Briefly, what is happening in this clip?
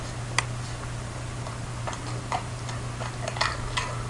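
German shorthaired pointer crunching potato chips.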